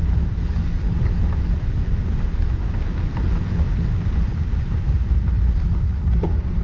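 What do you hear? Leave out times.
Wind rushing over the microphone of a camera mounted on a moving bicycle: a steady, loud low rumble, with a few faint clicks.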